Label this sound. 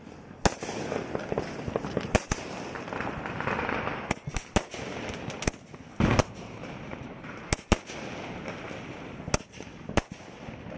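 fireworks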